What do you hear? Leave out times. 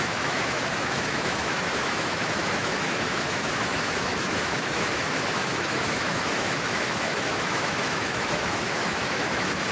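Fast mountain river rushing over boulders in white-water rapids: a loud, steady rush of water with no let-up.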